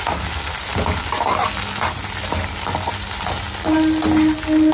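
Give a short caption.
Shallots, garlic, dry red chillies and curry leaves sizzling in hot oil in a kadai, stirred with a perforated metal spoon that clicks and scrapes against the pan.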